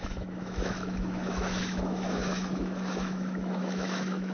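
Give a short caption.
A boat engine running at a steady speed, a constant hum, with wind buffeting the microphone and water splashing.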